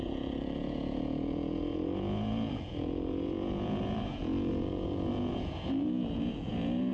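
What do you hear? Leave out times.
An engine running, its pitch rising and falling over and over as it revs.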